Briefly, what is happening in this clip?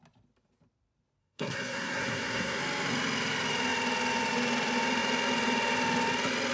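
A knock.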